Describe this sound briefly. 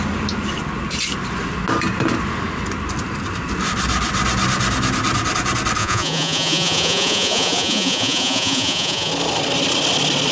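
Hand-sanding a hardened steel knife blade clamped in a vise: a flat abrasive rubbed back and forth along the blade, cleaning off the heat-treat scale and temper colours.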